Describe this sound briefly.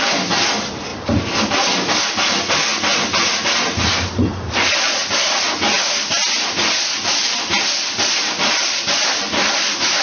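Long sanding block with 60-grit paper scraping over a cured skim coat of Total Fair fairing compound on a boat's bow, worked by hand in quick, even back-and-forth strokes.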